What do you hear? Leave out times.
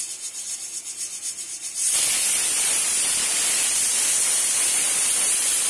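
Aluminium stovetop pressure cooker with a weighted whistle valve.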